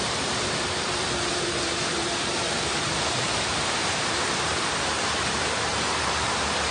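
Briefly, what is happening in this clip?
Steady rushing noise of wind on the microphone and tyres rolling while riding an e-bike.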